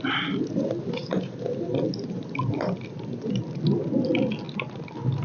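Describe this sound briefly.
Pakoras frying in hot oil in a wok over a wood fire: a faint, even sizzle and bubbling, with scattered light clicks and taps as a mesh skimmer works in the pan.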